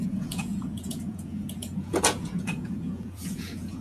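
Steady low electrical hum with a few faint, scattered clicks and taps, the strongest a small knock about two seconds in.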